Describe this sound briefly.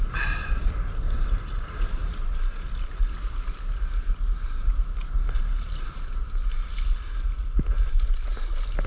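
Sea water rushing and splashing against an action camera held right at the wave surface, with wind rumbling on its microphone.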